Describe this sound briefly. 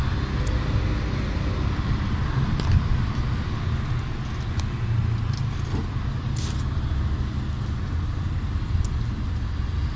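Interior noise of a moving vehicle: a steady low rumble of engine and road noise, with a few faint clicks.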